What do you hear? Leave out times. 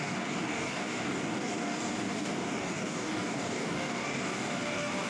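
Automatic car wash in operation, heard from inside the car: a steady rush of water spray and cloth brushes working over the body and windshield, with the hum of the wash machinery.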